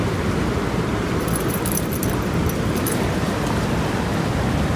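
Steady rush of a creek running high and fast with snowmelt and rain runoff, with a few brief, sharp high ticks about one and a half to three seconds in.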